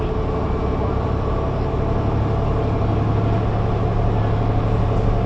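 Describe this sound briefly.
Mercedes-Benz Citaro C2 G articulated bus heard from inside while driving steadily: a constant engine and drivetrain drone with steady whine tones over road rumble, with no revving or gear change.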